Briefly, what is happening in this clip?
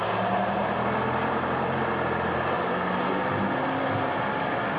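Heavy off-road log truck diesel engines running hard under load through mud and water, a steady engine drone whose low tones shift as the load changes.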